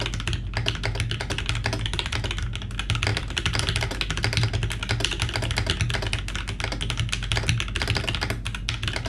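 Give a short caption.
Fast, continuous typing on a polycarbonate-cased TGR Alice mechanical keyboard built with Tangerine linear switches on 60 g springs and a copper plate: a dense, unbroken stream of key clacks.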